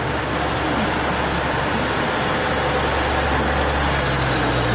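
JR Central HC85 series hybrid diesel train pulling slowly into the platform. It runs steadily, and a low engine hum grows louder near the end as it draws close.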